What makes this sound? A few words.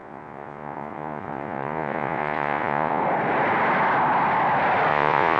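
rushing noise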